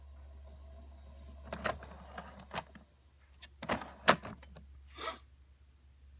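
A string of sharp plastic clicks and knocks from handling a Keurig 2.0 brewer, over a steady low hum. A short hiss or rustle follows a little after four and a half seconds in.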